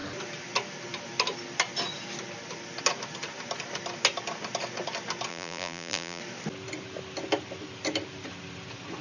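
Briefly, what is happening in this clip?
Caster wheel bolts being fitted and tightened with a metal wrench.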